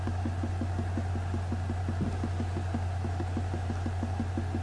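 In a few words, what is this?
technical pen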